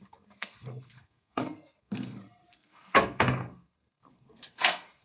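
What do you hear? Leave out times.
Irregular knocks, clicks and clatters of kitchen things being handled.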